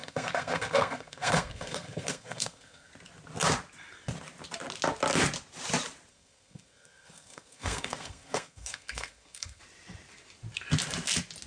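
Plastic packing straps being cut and pulled off a cardboard box: several sharp snaps and knocks, the loudest about five seconds in, with rustling and scraping of strap against cardboard between them.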